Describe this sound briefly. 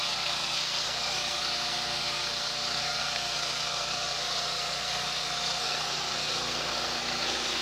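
Small engine of a walk-behind two-wheel tractor running steadily under load while its front mower cuts through dense weeds.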